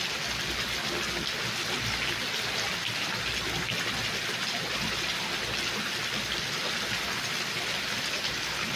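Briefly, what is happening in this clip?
Water cascading down a stone water wall and splashing into a shallow pebble-lined pool. It makes a steady splashing hiss with scattered small drip-like ticks.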